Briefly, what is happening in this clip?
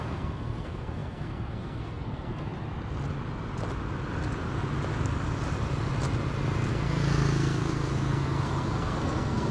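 Street traffic: motor vehicles passing one after another, their engines swelling and fading as each goes by, with a steady hum of the street underneath.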